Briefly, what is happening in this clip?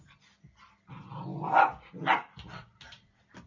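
Golden retriever puppy barking.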